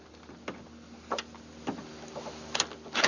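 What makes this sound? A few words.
cordless drill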